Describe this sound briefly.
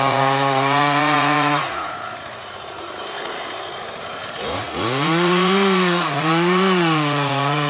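Stihl MS 440 two-stroke chainsaw with a 63 cm bar cutting into a tree trunk at full throttle, its pitch wavering as it bogs under load and picks up again.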